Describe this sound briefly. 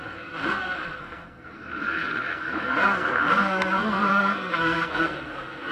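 Yamaha YZ125 two-stroke motocross engine racing at high revs, its pitch climbing and falling again and again as the rider works the throttle and gears.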